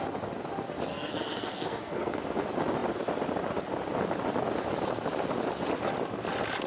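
Wind rushing over the microphone and road noise while riding an electric scooter, growing louder about two and a half seconds in.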